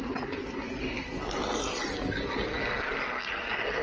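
Electric unicycle rolling along wet pavement: the steady rolling noise of its brand-new knobby tyre, with one sharp click about half a second in.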